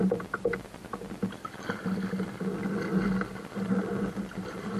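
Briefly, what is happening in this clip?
Small knocks and water noise against the plastic hull of a Perception Access 11.5 kayak as gear is handled aboard, under a low hum that comes and goes.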